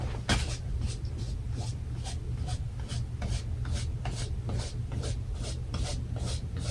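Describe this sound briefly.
Flat paintbrush stroking paint across a stretched canvas.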